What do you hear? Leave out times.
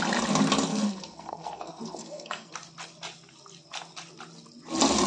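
Water running and splashing at a stainless steel kitchen sink as vegetables are rinsed in a plastic bowl and the water is poured off.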